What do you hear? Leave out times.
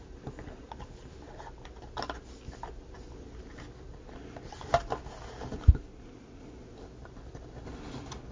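Thin laser-cut plywood model pieces clicking and knocking as they are handled and small pegs are pressed into their holes.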